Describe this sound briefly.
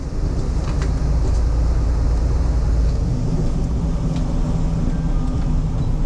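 Articulated DAB city bus's diesel engine pulling and running steadily under way, heard from the driver's cab.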